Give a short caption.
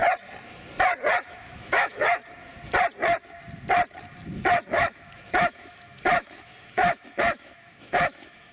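Dobermann barking over and over in sharp, evenly paced barks, often in quick pairs, about thirty in all.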